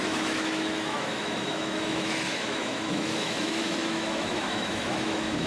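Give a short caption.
Steady hum and noise of running machinery, with a steady low drone.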